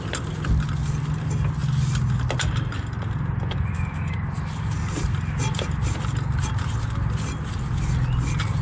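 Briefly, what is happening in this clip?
Screwdriver tightening a worm-drive Jubilee hose clip on a fuel filter, the clip's screw clicking repeatedly as it is wound down to seal the hose.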